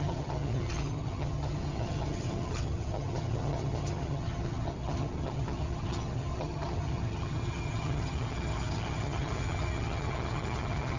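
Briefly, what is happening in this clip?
Freight train of container spine wagons and covered boxcars rolling past: a steady rumble with scattered wheel clacks over the rail joints.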